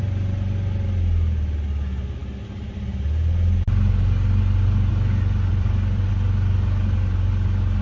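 Motorboat engine running steadily as the boat moves through the water, a low even hum. The sound dips briefly about two and a half seconds in and jumps abruptly about three and a half seconds in and again near the end.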